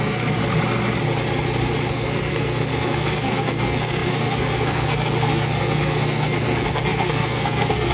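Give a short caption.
Old Cuisinart food processor motor running steadily as it chops cilantro, culantro, garlic and onion into sofrito.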